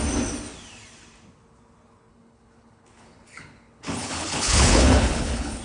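Powerhaus 1914cc air-cooled VW flat-four on dual 44 IDF Webers being started cold, twice: each time it catches with a loud burst, runs for a second or two, then falls off and dies. This is typical of a flooded dual-carb engine cranked without the throttle held open.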